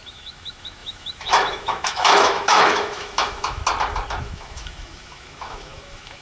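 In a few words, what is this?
gate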